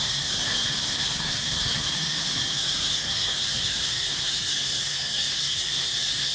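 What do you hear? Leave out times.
A steady, shrill chorus of insects holding a high pitch without a break.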